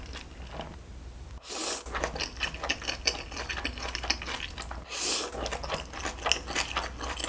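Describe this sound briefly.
Close-miked eating of jaengban guksu tray noodles with vegetables: a dense run of wet chewing and clicking mouth sounds, with a few short louder moments.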